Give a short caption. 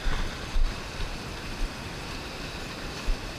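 Stream water rushing over rocks as a steady hiss, with wind buffeting the microphone in low gusts.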